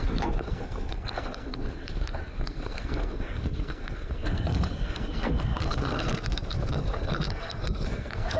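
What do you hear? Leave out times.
Mountain bike rattling over rough, wet singletrack at speed, with many sharp knocks and clicks from the frame and drivetrain over a continuous rumble of tyres and wind on the microphone.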